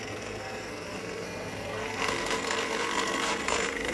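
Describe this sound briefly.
Diesel injection pump of a Nissan YD25 being driven on a pump test bench, running with a loud, steady mechanical clatter.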